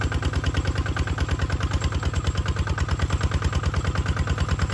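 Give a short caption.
Kubota ZT155 single-cylinder diesel engine on a two-wheel walking tractor, thudding with a steady rapid beat while pulling a plow.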